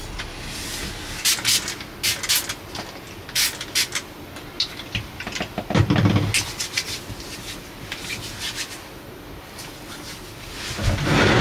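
A cloth wiping a wooden tabletop in short rubbing strokes, with a thump about six seconds in and a brief rushing noise near the end.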